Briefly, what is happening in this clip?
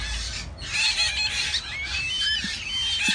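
Downy eagle chicks calling without pause: a steady stream of short, high, wavering peeps and chirps.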